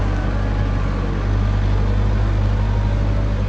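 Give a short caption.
JCB 3CX backhoe loader's four-cylinder diesel engine running steadily as the machine drives off.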